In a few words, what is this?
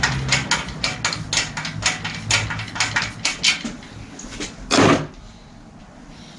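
ratchet wrench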